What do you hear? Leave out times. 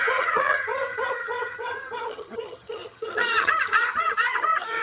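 A woman laughing hard in rapid, breathless bursts.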